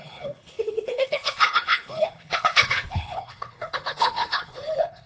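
Two children laughing hard in several fits of giggles, with a soft low bump about three seconds in.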